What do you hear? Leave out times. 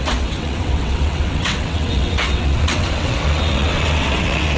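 Steady low rumble of street and traffic background noise.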